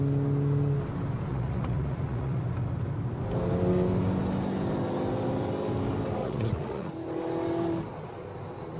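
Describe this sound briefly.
Engine and road noise inside the cabin of a tuned VW Golf 6 GTI at motorway speed.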